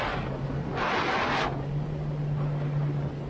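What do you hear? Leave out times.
2019 Yamaha GP1800R WaveRunner's 1.8-litre four-stroke engine running steadily under way, with a steady hum.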